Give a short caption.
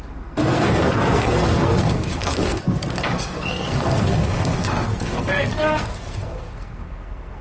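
Firewood logs sliding and tumbling off the raised bed of a dump trailer onto a woodpile, in several loud rushes of clattering wood. A few short wavering calls sound in between.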